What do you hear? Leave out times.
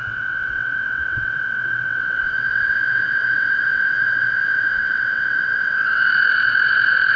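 American toads trilling: several long, steady, high trills overlap.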